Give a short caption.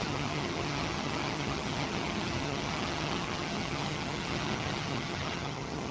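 Breaking ocean surf.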